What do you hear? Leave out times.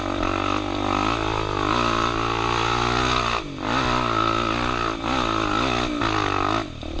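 Off-road dirt bike engine running under throttle, heard close from the camera rider's own bike.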